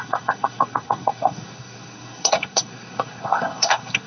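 Computer mouse being worked: a quick, even run of about a dozen soft ticks in the first second and a half, then a few sharper clicks around two and a half seconds in and again near the end.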